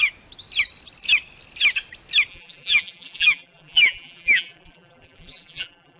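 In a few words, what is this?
eagle chick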